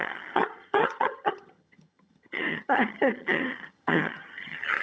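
A woman laughing and squealing in three bursts, heard over a telephone line, as she realises the call was a prank.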